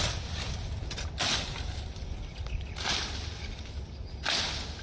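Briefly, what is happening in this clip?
A long-handled blade swung again and again into a bamboo thicket.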